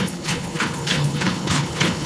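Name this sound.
dog footsteps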